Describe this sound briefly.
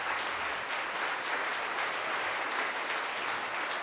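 Audience applauding: many people clapping together in a dense, steady ovation.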